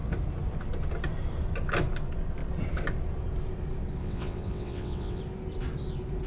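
Small rubber hand stamp knocked down onto a paper hiking passport held against a board. There are a few sharp knocks, the loudest at the start and about one and a half and two and a half seconds in, over a steady low hum.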